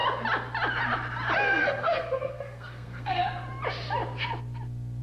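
Several people laughing together in fits that die away about four seconds in. A steady low electrical hum runs underneath and is left alone at the end.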